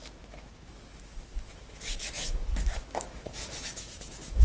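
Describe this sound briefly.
Hands rubbing and smoothing a sheet of sugarpaste over a cake, a soft scratchy rustle.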